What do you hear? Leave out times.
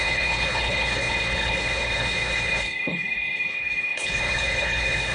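A steady mechanical buzz with a whining edge, picked up by a microphone inside a glass bell jar that is being pumped down toward a vacuum.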